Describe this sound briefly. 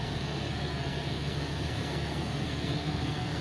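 Fire apparatus diesel engine running steadily at a constant speed, driving the aerial ladder's hydraulics while the ladder is worked. Faint voices and occasional small clicks sound over the engine.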